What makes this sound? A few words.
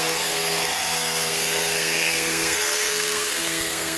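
jigsaw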